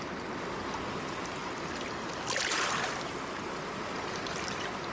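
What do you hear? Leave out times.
River water flowing and lapping steadily around boulders at the bank.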